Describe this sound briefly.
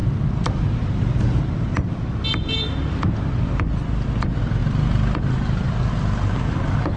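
Steady low street-traffic rumble.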